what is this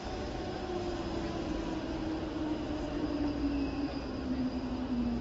Sound effects > Vehicles
A tram slowing by in Tampere, Finland. Recorded with OnePlus Nord 4.
tram, transportation, vehicle